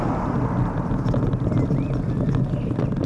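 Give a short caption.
Steady wind and road rumble on a camera riding along a street.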